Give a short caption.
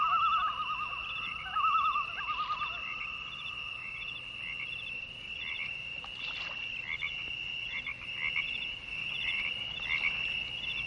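A steady animal chorus.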